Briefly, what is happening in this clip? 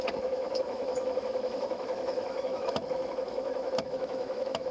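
A steady mechanical hum with scattered clicks and rattles.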